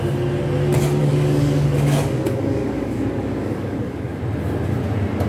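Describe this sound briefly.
Gas-fired bread oven's burner and blower running with a steady rumbling hum.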